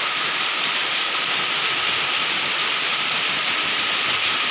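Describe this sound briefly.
Heavy rain pouring down, a loud, steady, even hiss.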